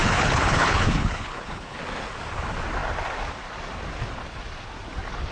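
Rushing noise of wind on the microphone, loudest for the first second or so, then a softer steady rush.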